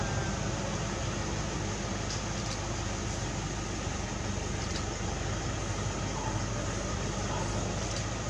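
A safari vehicle's engine running steadily, a low hum under an even rush of noise.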